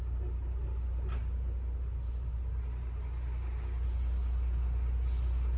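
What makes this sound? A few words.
truck engine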